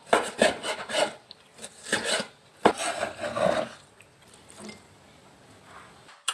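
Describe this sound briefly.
Steel cleaver slicing raw chicken breast on a bamboo cutting board.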